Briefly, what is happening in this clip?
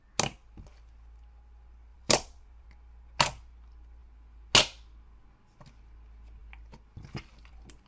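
Thick white slime kneaded and pressed by hand, its trapped air pockets popping with sharp snaps.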